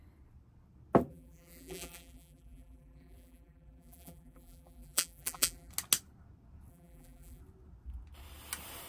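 Butane utility lighter: a quick run of four or five sharp trigger clicks, then a steady hiss of its flame near the end. Before that, a sharp knock about a second in and a softer one, from the jar and the lighter being handled.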